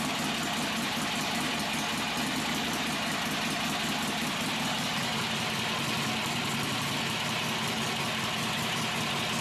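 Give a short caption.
1964 Harley-Davidson XLCH Sportster's ironhead V-twin idling steadily, just after being started.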